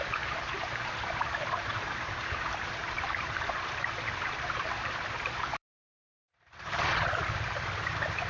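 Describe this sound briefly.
Small stone garden waterfall, water trickling and splashing steadily over stacked rocks, with a faint steady hum underneath.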